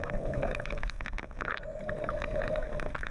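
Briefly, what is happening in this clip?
Underwater sound picked up by a camera held below the surface while snorkeling.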